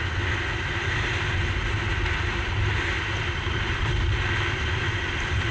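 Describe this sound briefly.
A motorcycle in motion: steady wind rumble and road noise on a bike-mounted microphone.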